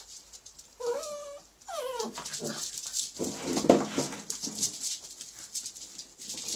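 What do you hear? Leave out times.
Puppies play-fighting.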